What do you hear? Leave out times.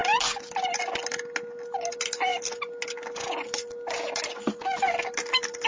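Rapid clicks and scrapes of a screwdriver backing screws out of a humidifier's plastic base, with a thin steady tone underneath.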